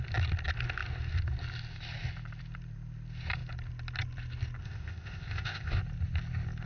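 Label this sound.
snowmobile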